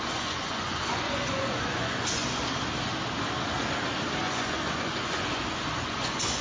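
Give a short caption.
Automatic snack-food processing and packing line running: a steady mechanical hum and hiss of conveyors and machinery, with a few sharp clicks now and then.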